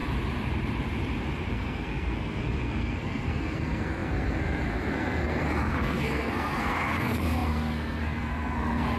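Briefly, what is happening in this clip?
Road traffic: cars and a minibus passing on wet asphalt, tyres hissing and engines running. The noise swells and fades as vehicles go by.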